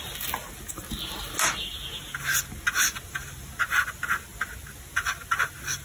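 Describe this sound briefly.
Paintbrush stroking and scrubbing on watercolour paper.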